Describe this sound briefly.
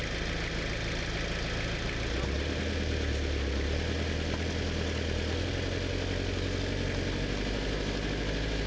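Frontera 4x4's engine idling steadily.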